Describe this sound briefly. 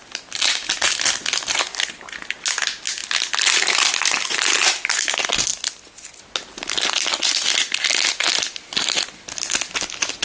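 Foil wrapper of a Pokémon card booster pack crinkling and tearing as it is handled and opened, a dense, irregular crackle with short pauses.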